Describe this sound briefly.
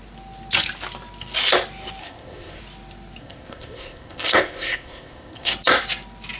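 Kitchen knife chopping an onion on a plastic cutting board: single sharp chops at uneven intervals, about ten in all.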